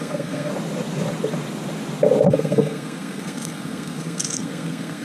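A dull thump with a short clatter, about two and a half seconds in, on a bass boat as a caught largemouth bass is let back over the side; a few faint light ticks follow.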